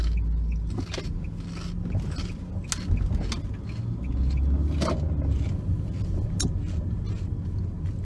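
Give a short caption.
Low rumble in a car cabin, with the crunch of kettle chips being chewed and a few sharp clicks.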